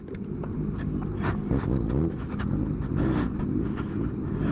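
Kawasaki ZX-25R 250 cc inline-four motorcycle engines running, with revs rising and falling briefly near the middle.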